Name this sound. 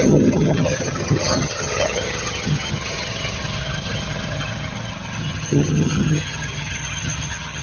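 small engine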